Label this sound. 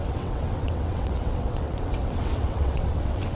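knitting needles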